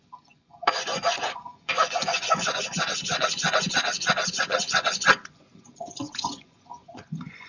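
Diamond lapping plate rasping along the edge of a Japanese natural whetstone (Nakayama kiita) to chamfer it: a short burst of rubbing about half a second in, then quick, even back-and-forth strokes at about four a second for some three seconds, followed by a few scattered strokes.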